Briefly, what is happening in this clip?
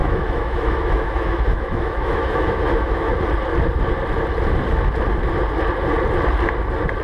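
Steady rushing wind noise on a bike-mounted action camera's microphone at about 40 km/h, heavy low rumble from the airflow buffeting the mic, with no change in pace throughout.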